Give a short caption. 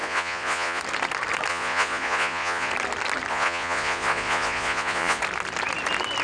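Audience applauding.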